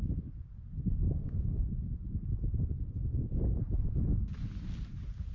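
Wind buffeting a camera microphone as an uneven low rumble, with a lighter hiss joining near the end.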